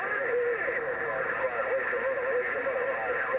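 Another station's voice coming through a President HR2510 radio's speaker on 27.085 MHz: narrow, tinny speech over steady static hiss.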